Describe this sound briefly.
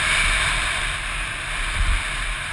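Downhill mountain bike descending a dirt forest trail, heard from a helmet camera: wind rushing over the microphone and tyres on loose dirt, with low thumps as the bike hits bumps.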